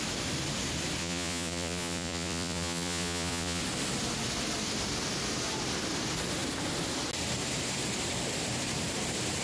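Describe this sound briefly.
Waterfall: falling water making a steady, even rush of noise with no breaks.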